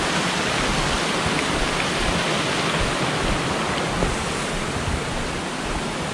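Steady rushing of a mountain creek, an even hiss of flowing water.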